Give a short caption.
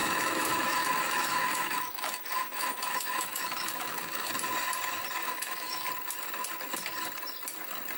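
Sieg SX2P mini mill's four-flute end mill milling the mounting face of a Stuart S50 steam engine cylinder, a steady whine with grinding cutting noise.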